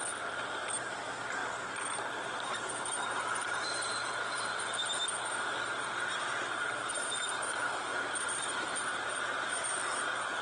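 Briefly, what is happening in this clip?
LGB G-scale model streetcar running on garden-railway track.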